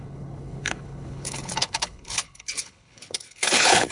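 A bunch of car keys jangling and clicking at the ignition, with a low steady hum that stops a little under two seconds in. Then scattered rattles and handling noise, and a louder rustle just before the end.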